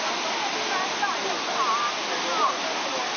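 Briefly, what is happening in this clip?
Waterfall pouring into a rock pool: a steady, loud rush of falling water that holds the same level throughout.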